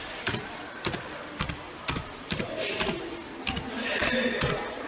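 Slow typing on a computer keyboard: single keystrokes clicking about twice a second.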